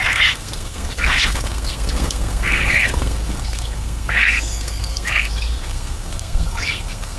Luttons, UK - starlings on bird feeders ...
starlings on bird feeders ... open lavalier mic clipped to bush ... recorded in mono ... calls from collared dove ... blackbird ... dunnock ... greenfinch ... some background noise ...
31 December 2016, 08:30